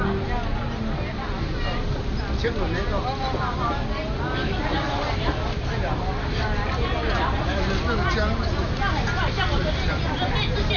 Xinyuan St., East Dist., Hsinchu City - Outdoor traditional market
in the traditional market, vendors peddling, Outdoor traditional market, Binaural recordings, Sony PCM D100+ Soundman OKM II
Hsinchu City, Taiwan, 26 August